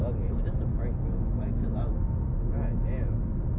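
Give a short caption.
Road and engine noise inside a moving car's cabin.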